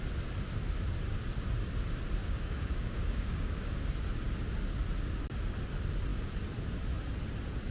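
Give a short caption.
Steady rushing noise with a low rumble underneath, unchanging, with no separate events or rhythm.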